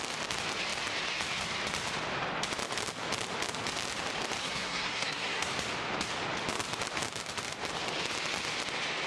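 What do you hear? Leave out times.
Mascletà: masclets (ground firecrackers) going off in a dense, unbroken crackle of rapid bangs, with a high whistling that wavers above it at times.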